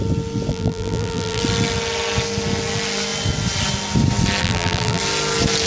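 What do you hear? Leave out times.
SAB Goblin 500 electric RC helicopter in flight, its Xnova 1200kv motor and rotor head giving a steady whine. Gusty wind buffets the microphone underneath.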